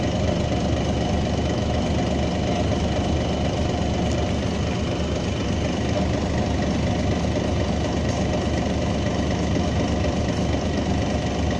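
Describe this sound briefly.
Mercedes-Benz O305 city bus's OM407 six-cylinder diesel engine heard from on board, idling steadily.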